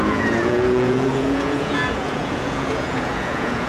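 City street traffic: cars driving past through an intersection over a steady hum of road noise. People's voices are mixed in during the first second or so.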